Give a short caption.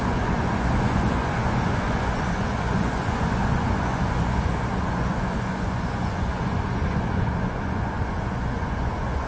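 City thunderstorm ambience: a dense, low rumbling noise with no sharp cracks, slowly fading.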